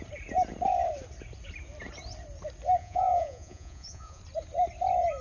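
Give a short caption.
Wild dove cooing.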